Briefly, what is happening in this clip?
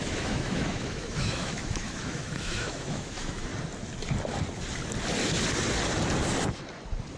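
Breaking surf rushing and splashing over and around a kayak as it is launched through the waves, with wind buffeting the microphone.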